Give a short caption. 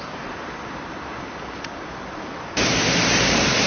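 Street traffic noise from passing cars.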